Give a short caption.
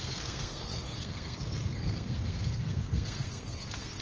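Outdoor ambience: a low rumble of wind, a faint steady high hiss and faint repeated insect chirps.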